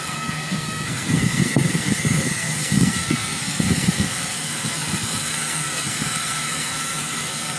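A steady machine hiss with a faint high whine running under it, and a handful of low knocks and thumps in the first half, the sharpest about one and a half seconds in.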